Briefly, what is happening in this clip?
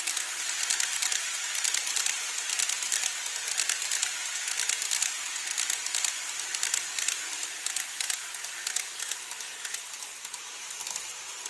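Model train running around curved plastic elevated track.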